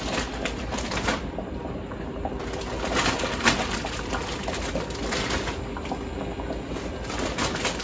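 Kitchen handling noise: rustling and scattered soft knocks as root vegetables are taken from a plastic bag and dropped into a cooking pot.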